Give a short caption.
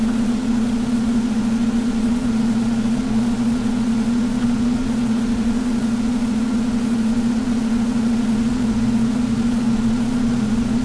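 A steady, unchanging hum at one low-mid pitch with faint higher overtones, like an electrical or recording-chain tone; no other distinct sound stands out.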